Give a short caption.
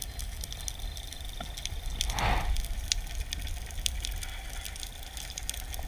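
Underwater ambience on a wreck dive: a steady water hiss with scattered sharp clicks and pops.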